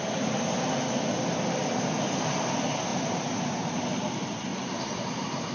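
Heavy fire crew-carrier trucks driving slowly past in a line, a steady engine and tyre rumble that swells as a truck draws level in the first half and then eases.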